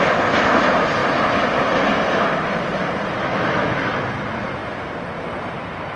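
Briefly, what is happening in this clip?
McDonnell Douglas MD-90-30 airliner's two rear-mounted IAE V2500 turbofan engines at takeoff power.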